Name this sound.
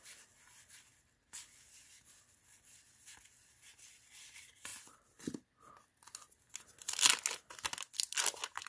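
card pack wrapper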